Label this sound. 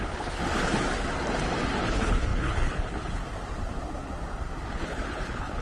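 ocean waves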